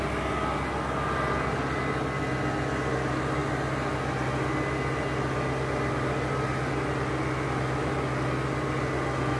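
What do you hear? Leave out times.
Case 100 HP tractor's diesel engine running steadily under load while towing a John Deere 5510 with a rotavator, heard from the driver's seat.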